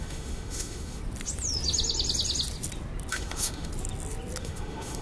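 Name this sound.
bird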